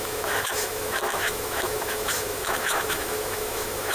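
Felt-tip marker writing by hand on paper: a faint series of about a dozen short strokes as a word is written out.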